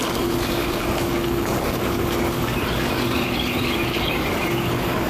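Footsteps on pavement, irregular scattered clicks over a steady low hum. A brief higher, rasping sound comes about two and a half to three and a half seconds in.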